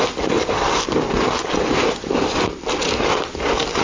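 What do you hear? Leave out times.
Close-miked biting and chewing of fluffy freezer frost and foam ice, a dense, continuous run of small crisp crunches and crackles.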